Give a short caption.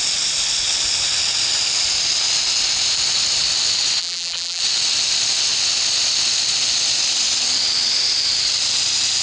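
Steady hiss of a lawn sprinkler's water jet spraying over the grass.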